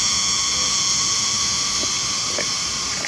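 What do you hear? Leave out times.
Steady, high-pitched insect chorus in forest, slowly fading.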